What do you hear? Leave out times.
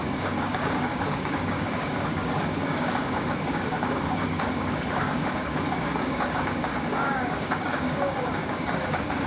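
Lottery draw machine running: a steady motor with plastic balls rattling and clicking as they tumble inside its clear drum.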